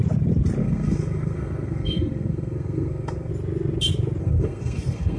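Motorcycle engine running steadily while riding, heard from the back seat, with a few sharp clicks.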